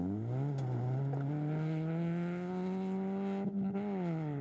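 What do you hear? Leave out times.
Ford Focus rally car engine at full stage pace: the pitch climbs hard under acceleration and drops sharply on lifts and downshifts for the corners, over a haze of gravel noise from the tyres.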